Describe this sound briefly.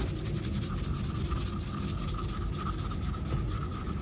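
Extra-fine 0000 steel wool scrubbed rapidly back and forth over a metal bell lubricated with WD-40, a steady rubbing scrape as light rust and grime are cleaned off.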